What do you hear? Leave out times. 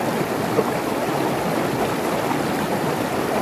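Mountain stream running fast over rocks, a steady rushing and splashing of water through small cascades.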